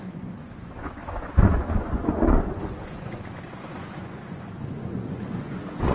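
Steady rain with thunder rolling twice, a loud deep rumble about one and a half seconds in and another building near the end.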